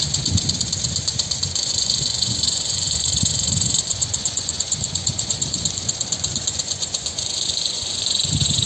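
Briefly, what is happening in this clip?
Sprinkler irrigation running in a pistachio orchard.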